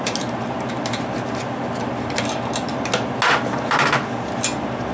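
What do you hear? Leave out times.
Small metal parts clinking and tapping as gloved hands work the linkage spring loose on an old Briggs & Stratton engine. A few scattered clinks.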